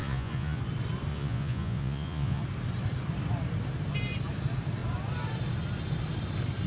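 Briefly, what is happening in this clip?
Heavy motorbike and scooter traffic: many small engines running together in a steady low rumble, with a few short horn toots.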